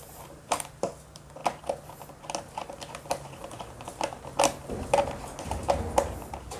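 Light, irregular clicks and taps, two or three a second, of hands handling an electrical wire and plastic fittings at a terminal on a wiring board.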